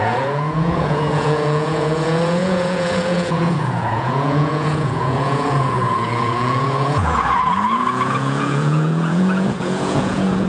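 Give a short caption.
Drift car engine revving hard, its pitch rising and falling again and again as the car slides, with tyres skidding and squealing on the asphalt.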